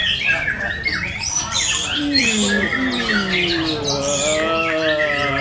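Many caged white-rumped shamas (murai batu) singing at once in competition: a dense, overlapping jumble of fast whistles and chirps. In the second half, people's long drawn-out calls sound beneath the birdsong.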